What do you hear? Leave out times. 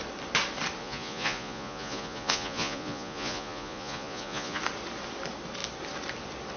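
Bread dough being kneaded by hand on a silicone mat.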